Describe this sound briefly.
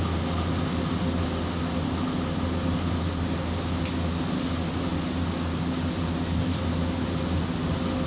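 Steady rain falling, an even hiss with a few faint scattered ticks, over a steady low hum.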